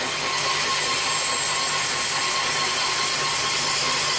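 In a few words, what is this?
power tool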